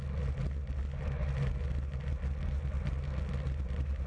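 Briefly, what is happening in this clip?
Steady low rumble of wind and road noise on a bicycle-mounted camera's microphone while riding at about 37–39 km/h.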